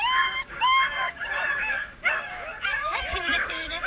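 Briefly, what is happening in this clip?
Several Siberian huskies calling over one another in high, wavering cries, with sharper, louder calls now and then. It is the excited clamour of sled dogs being harnessed for a run.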